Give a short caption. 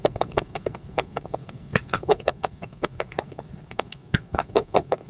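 Close-miked chewing of a hard, chalky white lump: many short, sharp crunches and mouth clicks at an irregular pace.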